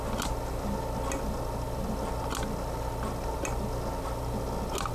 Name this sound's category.
Sound effects > Objects / House appliances